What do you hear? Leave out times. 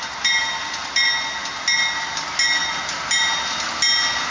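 A Canadian Pacific diesel-led passenger-style train passes close by.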